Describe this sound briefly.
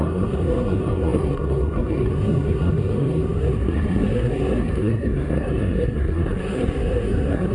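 Steady wind rush buffeting the camera microphone of a paraglider in flight, a loud low rumble of airflow. A few faint thin high tones come and go over it.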